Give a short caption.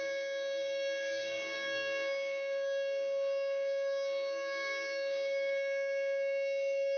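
Federal Sign & Signal Thunderbolt 1000 rotating outdoor warning siren sounding the steady alert tone.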